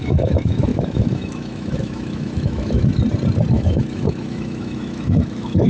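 Engine of an open beach ride car running with a steady hum as it drives over sand. Its body gives off irregular knocks and rattles over the bumps.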